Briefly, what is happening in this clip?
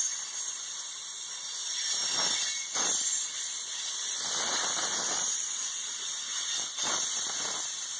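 Freight train cars rolling past, their steel wheels squealing and hissing on the rails.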